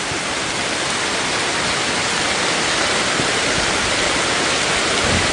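Heavy rain pouring down, a steady dense hiss that builds slightly at first and then holds.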